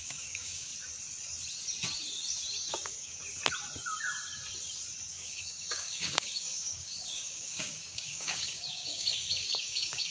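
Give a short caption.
Forest ambience: a steady high drone of insects.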